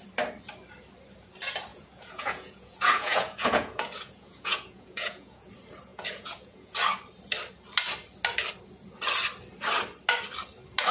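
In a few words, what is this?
spatula and wok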